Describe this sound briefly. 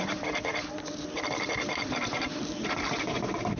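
Small paint roller being rolled through wet marine paint over a fibreglass surfboard: a soft, sticky scratching that comes in strokes with short dips between them.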